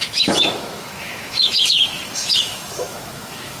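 Birds calling: a few short, high chirps in quick succession about two seconds in, and another brief call shortly after.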